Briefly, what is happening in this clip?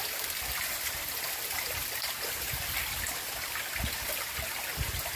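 Small, clear stream trickling gently over rocks, a steady soft water sound.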